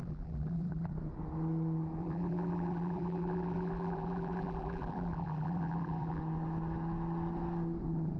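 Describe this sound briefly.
A 2018 Ford Fiesta ST's turbocharged 1.6-litre four-cylinder through an aftermarket Thermal R&D cat-back exhaust, run hard at full throttle on a race track: the engine note climbs and drops back at each of several upshifts.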